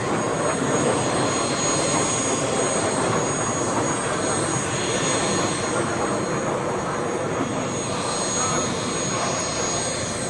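Kawasaki T-4 jet trainers heard from the ground, a steady distant jet-engine noise with no rise or fall.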